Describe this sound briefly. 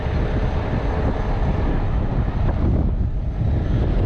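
Strong wind buffeting the microphone: a loud, low rumble that swells and dips in gusts.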